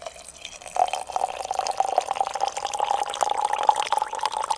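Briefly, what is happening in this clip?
Water poured from a plastic bottle into a glass jar of chopped chestnut pieces.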